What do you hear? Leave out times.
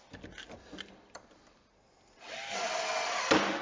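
Cordless drill running under load, drilling a hole through the metal of a snowmobile front bumper for a hood-mount bracket.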